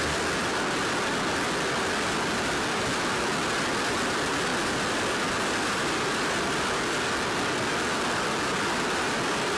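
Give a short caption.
Longboard's soft urethane wheels rolling on rough asphalt: a loud, steady road noise that holds unchanged throughout.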